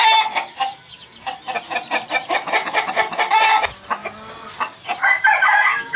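Aseel chickens clucking and calling in a run of short calls, with a longer rooster call about five seconds in.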